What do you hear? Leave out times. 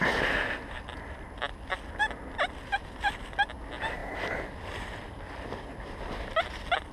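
Metal detector tones, an XP Deus.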